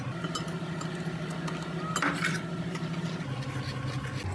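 Blended grape juice poured from a steel container through a stainless-steel mesh strainer into a steel bowl, a soft even pouring sound over a steady low hum. About two seconds in, one sharp metallic clink rings out.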